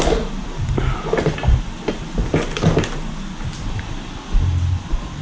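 Handling noise of a wiring loom being picked up and carried: scattered clicks and knocks of connectors and cable, rustling, and a few low thumps.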